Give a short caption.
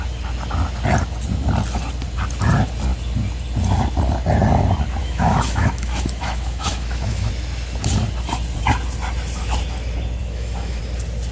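Two dogs play-fighting, a Blue Bay Shepherd and a light-coloured dog, making short bursts of dog vocalizations as they wrestle.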